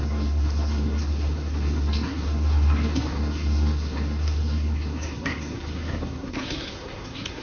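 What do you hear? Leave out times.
Liquid poured out of a glass bottle into a sink, splashing and dripping with many small scattered ticks.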